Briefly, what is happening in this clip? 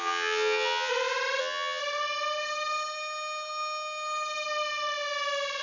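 Air-raid siren wailing.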